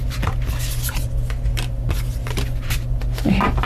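A deck of tarot cards shuffled by hand: a run of quick, irregular papery riffles and clicks.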